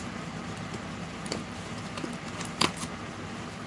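Scissor blade slitting packing tape along a cardboard box: a few faint scrapes and ticks, with one sharper click near three seconds in.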